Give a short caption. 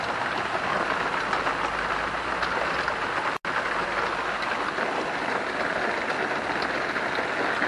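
Steady heavy rain falling.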